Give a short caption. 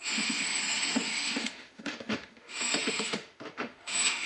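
Cordless drill driving screws into a mounting bracket.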